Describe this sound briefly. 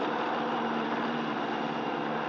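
PZL W-3 Sokół twin-turbine rescue helicopter flying and hovering close by.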